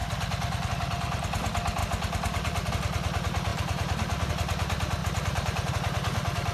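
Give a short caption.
A công nông farm truck's single-cylinder diesel engine running steadily with a rapid, even beat.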